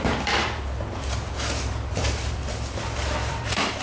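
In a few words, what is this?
cardboard handling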